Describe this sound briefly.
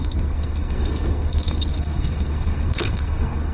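Light metallic jingling and clicking from a square-bill crankbait's treble hooks and rattles as it is handled with a freshly caught small bass.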